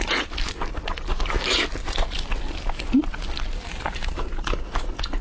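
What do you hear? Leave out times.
Close-up eating sounds of a person biting and chewing fried pork belly into a clip-on microphone at the collar: a dense, irregular run of crunches, crackles and mouth smacks.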